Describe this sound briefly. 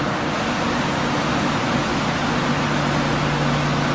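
Steady whirring hum of a KTX high-speed train standing at the platform, its equipment and cooling fans running.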